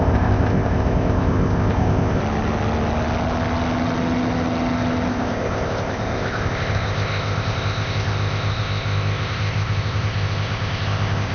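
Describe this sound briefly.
Steady drone of a small propeller-driven motor running at cruise.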